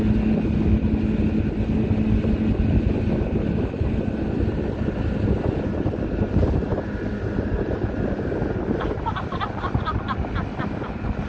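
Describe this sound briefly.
Outboard motor of a towing motorboat running steadily at speed with an even drone, over the rush of wind and churning wake water.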